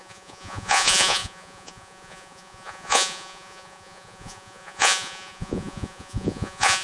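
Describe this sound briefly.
Softball bat striking pitched balls.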